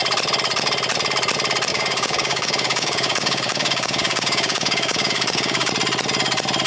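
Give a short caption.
1934 Maytag Model 92 Multimotor single-cylinder two-stroke engine running steadily with an even, fast firing beat. It is running a little too fast because its governor still needs adjusting.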